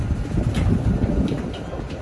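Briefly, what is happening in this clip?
Interior of a 2014 Hyundai New Super Aerocity city bus under way.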